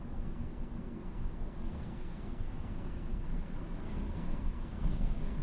Inside a tram - announcement of the next station
soundmap nrw - social ambiences and topographic field recordings
Deutschland, European Union, 9 May 2010, ~12:00